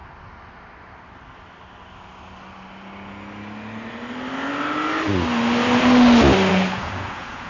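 Audi B9 S4's turbocharged 3.0-litre V6, its centre muffler replaced by an X-pipe, accelerating toward and past in a flyby. The note climbs, dips sharply once at a gear change about five seconds in, and is loudest as the car goes by, then falls away.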